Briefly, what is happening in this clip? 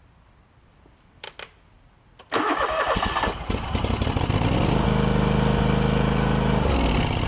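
John Deere LX188 lawn tractor's Kawasaki engine: a couple of short clicks.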